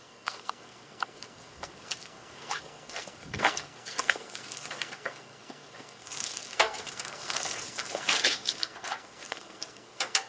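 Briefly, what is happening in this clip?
Scattered clicks, knocks and rattles of an old Murray bicycle being handled, mounted and pedalled off on a concrete driveway.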